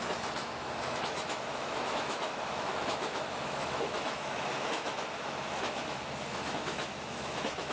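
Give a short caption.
Interior of a ScotRail Class 156 diesel multiple unit running at speed.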